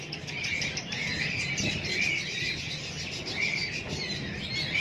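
Many caged birds chirping at once, a continuous chorus of short, high chirps.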